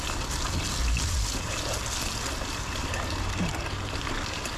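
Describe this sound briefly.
Mountain bike on Maxxis Forekaster and Aspen XC tyres being ridden along a muddy trail: a steady rush of tyre and wind noise.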